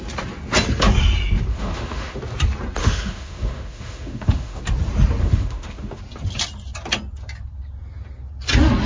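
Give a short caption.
Clicks and knocks from getting into the cab of a 1970 Chevrolet C10 pickup.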